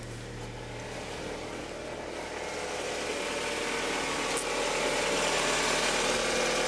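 First-generation Toyota RAV4's four-cylinder engine idling, growing louder as the open engine bay comes near. It carries some whirring from what the owner calls noisy belts.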